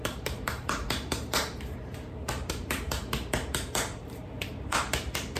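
Fingers pressing and pounding into a ball of moist arepa corn dough held in the palm, hollowing out a well: a quick, uneven run of small sharp wet pats and clicks, pausing briefly twice.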